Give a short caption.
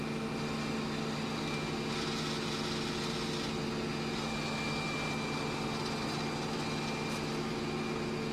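Sawmill's engine running at a steady speed with an even drone.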